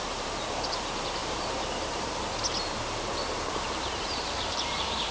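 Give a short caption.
Songbirds chirping and singing faintly on and off over a steady low rumble.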